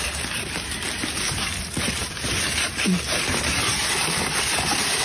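Corrugated cardboard and plastic wrap rustling and crinkling as a wrapped hydrangea seedling is unwrapped and pulled from its box, with a few small knocks.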